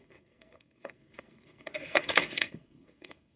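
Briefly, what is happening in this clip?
Leather long wallet being handled, opened, folded and closed.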